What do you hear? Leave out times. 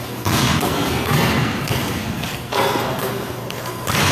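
Basketballs bouncing on a hardwood gym court: repeated irregular thuds, one after another, each ringing on briefly in the large hall.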